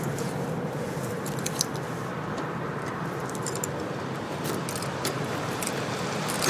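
A bunch of keys jangling in scattered small clicks and rattles over a steady background noise.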